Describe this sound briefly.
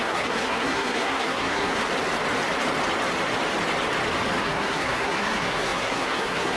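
Heavy rain splashing steadily onto a flooded paved floor and its shallow standing water: a dense, even hiss of countless drops.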